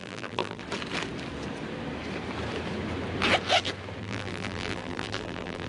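Zipper of a tackle bag pulled in two quick strokes about three seconds in, with a few clicks of things handled in the bag, over a steady low hum.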